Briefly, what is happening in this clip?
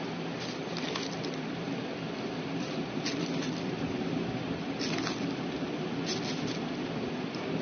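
Crinkling and rustling of a swollen lithium-ion pouch cell's metal-foil electrode layers and plastic separator film as they are peeled apart and unrolled by hand. The crackles are short and scattered, over a steady low hum.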